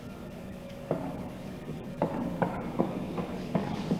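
A horse's hooves knocking on a wooden plank bridge at a walk. The hollow knocks start about a second in and then come about two or three a second.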